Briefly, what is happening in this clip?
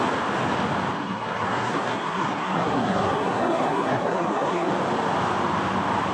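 Boeing 747-8's four GEnx jet engines at climb power just after takeoff, heard from the ground as a steady jet roar with a few faint wavering tones in it.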